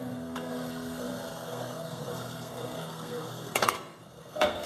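Ground beef cooking in a pot on a gas stove, a steady simmering hiss, with two short knocks near the end, about a second apart.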